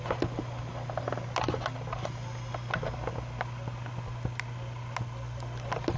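Pet lemur chewing fruit close up: an irregular run of sharp wet clicks and smacks, some in quick clusters, over a steady low hum.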